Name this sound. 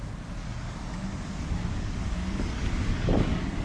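wind noise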